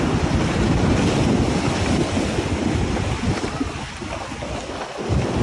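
Ocean surf washing and breaking around horses wading through the shallows, with water splashing about their legs and wind buffeting the microphone.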